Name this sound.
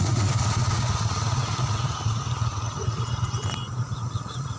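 vehicle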